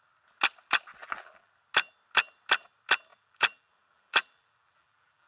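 Paintball marker firing about eight sharp single shots at uneven intervals, with a few fainter pops among the first ones; the firing stops a little past the middle.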